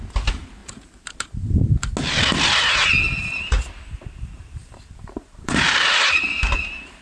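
Aerial firework shells bursting in a night display: a sharp bang at the start and several lighter bangs, then two loud hissing bursts about two and five seconds in, each trailing off in a short whistling tone.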